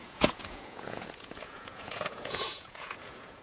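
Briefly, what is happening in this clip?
Scattered small clicks and rustles of hands handling fishing line and gear on the ice.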